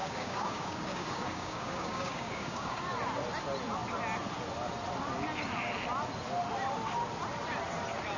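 Indistinct voices talking at a distance, words not made out, over a steady outdoor background.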